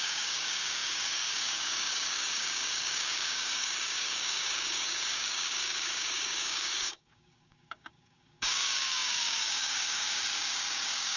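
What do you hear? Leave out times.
Power ratchet driving lag bolts into timber through a long socket extension.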